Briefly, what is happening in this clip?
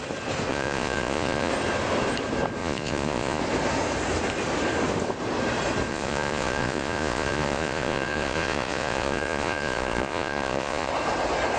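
CN double-stack intermodal freight train's container cars rolling past close by: a steady loud rumble of steel wheels on the rails, with a thin, steady high whine running through it.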